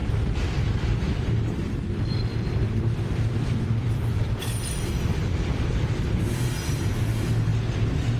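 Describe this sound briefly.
Loaded freight cars of a Norfolk Southern train rolling past: a steady heavy rumble of steel wheels on rail. Brief high wheel squeals rise now and then over it.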